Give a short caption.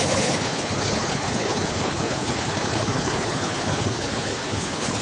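Waterfall rushing.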